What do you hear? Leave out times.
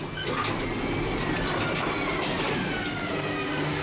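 Otis elevator car travelling, heard from inside the car: a run of clicks and rattles with a few falling squeals.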